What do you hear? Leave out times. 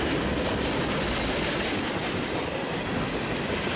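Freight train of tank cars rolling past at close range: a steady rumble of steel wheels on the rails with clickety-clack over the rail joints.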